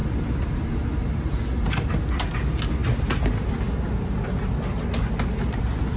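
Road noise inside a moving van: a steady low rumble of engine and tyres, with a scatter of short clicks and knocks about one and a half to three and a half seconds in and again a little later.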